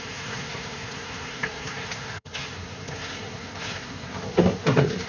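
Goli baje batter balls deep-frying in oil in a wok: a steady sizzle over a low hum, cutting out for an instant about halfway. Near the end a wire skimmer knocks and scrapes against the wok several times as the balls are turned.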